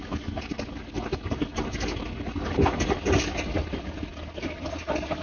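Cabin noise inside a moving coach bus: a low, steady road and engine rumble, with two sharp knocks close together about three seconds in.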